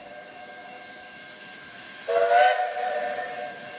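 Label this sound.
steam train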